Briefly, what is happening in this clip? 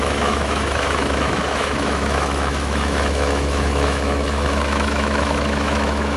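Police rescue helicopter flying low and slow overhead with people slung on a long line beneath it: steady rotor and turbine noise.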